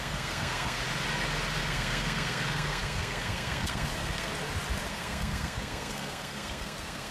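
Steady outdoor background noise: an even rushing hiss with a low hum under it, and a single light click about three and a half seconds in.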